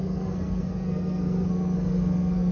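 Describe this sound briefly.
Boeing 717-200's rear-mounted Rolls-Royce BR715 turbofans heard inside the cabin, running with a steady drone and whine.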